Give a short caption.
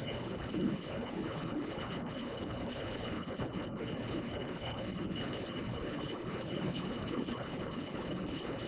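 Night insects trilling in a continuous high-pitched chorus that stays steady throughout.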